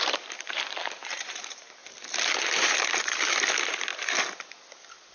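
Bag of potato chips crinkling as it is handled: a short rustle at the start, then a longer, louder stretch of crinkling in the middle.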